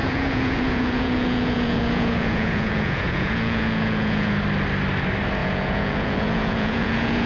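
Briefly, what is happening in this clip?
Aprilia Tuono V4 1100 Factory's V4 engine pulling steadily at cruising revs, under a steady rushing noise.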